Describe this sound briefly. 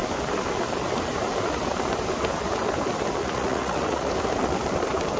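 Sea Ray 21 MC motorboat under way.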